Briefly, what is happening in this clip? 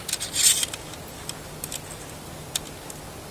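Camping gear being handled at close range: scattered scratchy rustles and sharp clicks.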